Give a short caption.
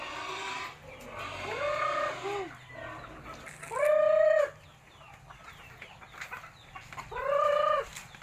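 Free-range chickens calling.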